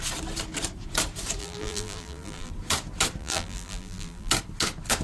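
Tarot cards being shuffled by hand: sharp, irregular card snaps, in two quick runs of three, about three seconds in and again near the end.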